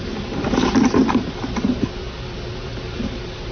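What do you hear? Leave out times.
Handling noises from a new handbag being unwrapped.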